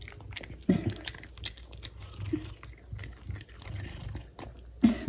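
F2 Savannah cat chewing shredded chicken off a paper plate: a run of small wet clicks and smacks, with a louder sound about a second in and two more near the end.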